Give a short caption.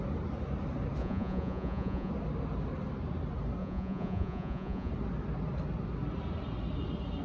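Steady low rumble of road traffic and vehicle engines, with faint voices now and then.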